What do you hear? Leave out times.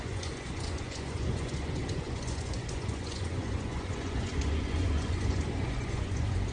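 Rain shower pattering steadily on a wet rooftop, a dense hiss of drops.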